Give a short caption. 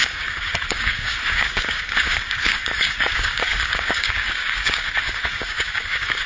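A running sled dog heard from a camera on its own harness: a steady rustling, scuffing noise of the harness and paws on snow, with a few sharp clicks or knocks spread through.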